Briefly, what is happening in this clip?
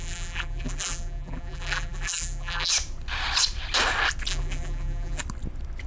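Close-miked wet mouth sounds on a cut lemon half.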